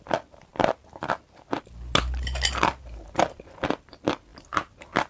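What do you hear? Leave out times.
A person biting and chewing a bar of sawn chalk coated in clay paste.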